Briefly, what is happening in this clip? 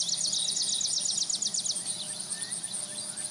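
Meadow ambience.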